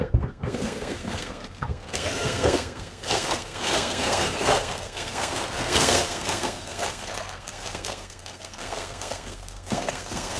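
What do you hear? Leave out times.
Hands crinkling and tearing thin material during phone repair work, with many small clicks, coming in long irregular spells.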